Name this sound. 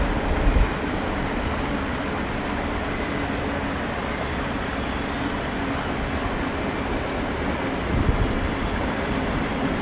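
freight train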